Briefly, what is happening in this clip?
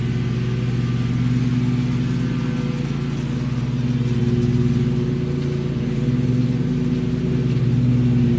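Bobcat XRZ Pro RS zero-turn mower running steadily at work, a constant engine hum that wavers only slightly in level.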